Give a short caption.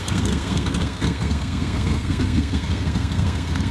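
Shelby Cobra replica's 410 Windsor V8 running through its side-exit exhaust pipes.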